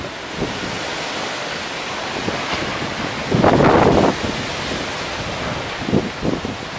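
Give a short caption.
Strong wind blowing and buffeting the microphone: a steady rush.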